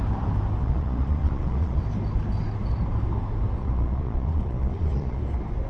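Steady low rumble of road traffic in outdoor street ambience, with a few faint high chirps about two to three seconds in.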